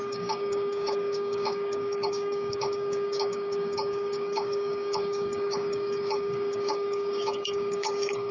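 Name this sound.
pocket watch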